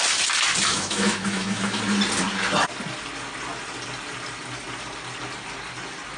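Pressurized boiler system water spraying hard out of the open fitting of a just-removed expansion tank and splashing over the tank and the man holding it. The system pressure still on the bladder drives it. About three seconds in the spray cuts off suddenly, leaving only a faint hiss.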